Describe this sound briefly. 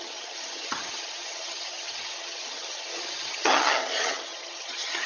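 Potato and pea masala sizzling steadily in an aluminium pot on a gas stove.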